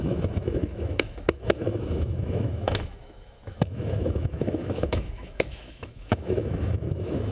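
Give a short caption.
Skateboard wheels rolling on a concrete mini-ramp, a rumble that swells and fades as the skater rides back and forth, with sharp knocks now and then.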